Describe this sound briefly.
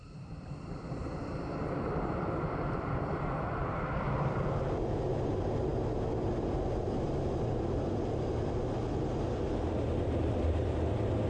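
Twin Pratt & Whitney F100 turbofan engines of an F-15 Eagle running.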